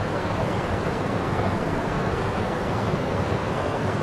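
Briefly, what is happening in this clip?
Steady rushing of a fast mountain river in a gorge: an even, unbroken hiss.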